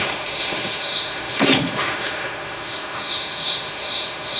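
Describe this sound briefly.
Small birds chirping in short repeated runs.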